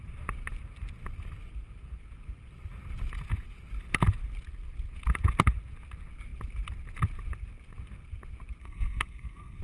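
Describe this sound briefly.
Mountain bike descending a dry dirt trail at speed.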